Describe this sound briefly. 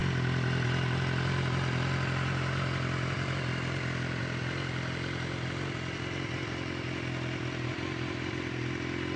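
BMW S1000RR's inline-four engine idling steadily.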